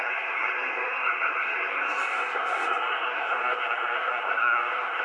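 Icom R71E communications receiver's speaker giving out steady band noise and static while being tuned near 60 kHz, with a faint carrier tone gliding down in pitch near the end as the dial turns. Two short bursts of high hiss come about one and a half and two and a half seconds in.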